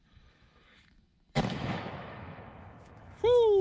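A single shot from a .308 Magnum Research Lone Eagle single-shot pistol about one and a half seconds in, its report echoing and dying away over nearly two seconds. Near the end a person's voice calls out, falling in pitch.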